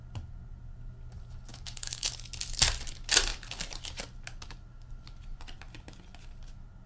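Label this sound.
card pack wrapper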